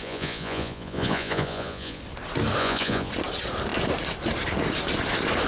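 Light rustling and small knocks from fishing tackle being handled, a pole and landing net, while a fish is played in. The knocks get busier and louder about halfway through.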